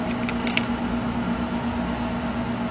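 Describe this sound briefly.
Steady, even mechanical hum from an appliance or fan, with a few faint clicks of the umbrella rig's wire arms and hooks being handled.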